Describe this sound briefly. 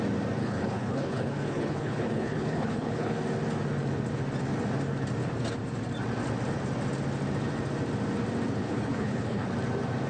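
A vintage Fiat truck's diesel engine runs under way, heard from inside the cab.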